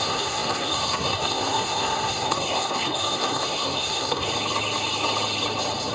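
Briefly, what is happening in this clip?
Homemade stepper-motor turntable with 3D-printed reduction gears turning a record at 33 rpm, its needle on the record: a steady ratcheting, grinding whir from the motor and gears over a constant low hum. This vibration from the direct gear drive swamps the record's own sound.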